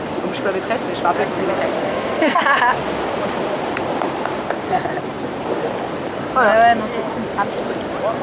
Brazil, Bahia, Ilha de Itaparica - Une brésilienne et cinq françaises sur l'île d'Itaparica.
Mercredi (Quarta-feira de cinzas), après-midi, bikini babes chant sur la plage.
- Loteamento Parque Ens do Sol, Bahia, Brazil